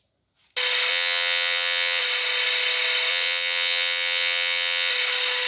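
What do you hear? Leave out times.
A few light clicks.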